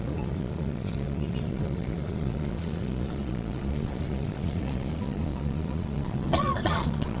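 Intercity bus engine and road rumble heard inside the passenger cabin, steady and low with a constant hum, as the bus moves through traffic. A brief high-pitched sound cuts in about six and a half seconds in.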